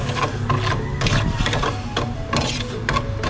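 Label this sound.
spoon stirring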